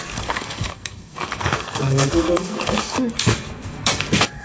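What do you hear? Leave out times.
Cardboard box of BMX parts being opened and handled: irregular clicks, taps and rustles of the packaging.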